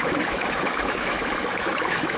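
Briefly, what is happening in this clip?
Stream water running over rocks, with splashing as a plucked duck is rinsed in the current, and a thin steady high-pitched tone above it.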